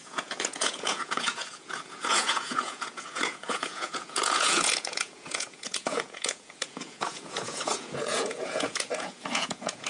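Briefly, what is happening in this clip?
Toy unboxing by hand.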